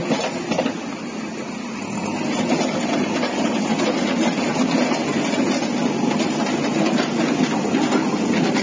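JCB backhoe loader's diesel engine running steadily under a heavy hiss. It grows louder about two seconds in.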